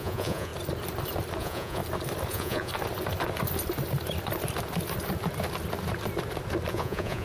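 Hoofbeats of a single-footing horse, a quick, steady run of hoof strikes on a dirt track.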